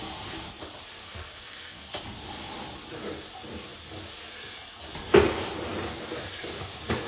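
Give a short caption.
Sewer inspection camera being pushed through a cast iron drain line: a steady hiss with scattered knocks from the push cable and camera head.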